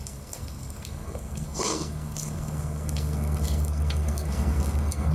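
Pork belly and vegetables sizzling on a tabletop grill plate, with light clicks of chopsticks against the plate and a brief louder sound about two seconds in.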